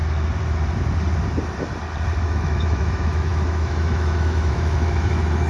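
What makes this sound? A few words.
tractor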